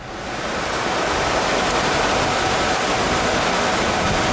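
Steady rushing noise of many cooling fans in racks of network and test equipment. It grows louder over the first second or so as the lab door opens, then holds steady.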